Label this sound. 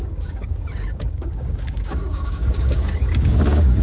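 car engine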